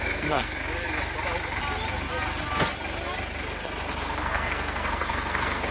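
Mahindra 475 DI tractor's four-cylinder diesel engine idling steadily, with a sharp knock about halfway through.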